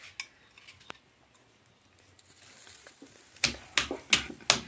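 Metal fork knocking against a glass bowl, sharp clicks about three times a second, as beaten egg is poured from the bowl onto the comal. Fairly quiet for the first three seconds or so, with only a couple of faint clicks before the knocking starts.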